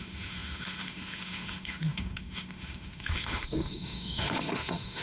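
Hands rubbing and squeezing raw octopus with salt in a plastic basin, a soft wet rubbing. About three seconds in this gives way to a kitchen knife cutting potato on a plastic cutting board, a few sharp knocks, while crickets chirp steadily.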